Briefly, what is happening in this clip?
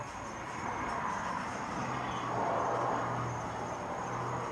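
A vehicle passing by.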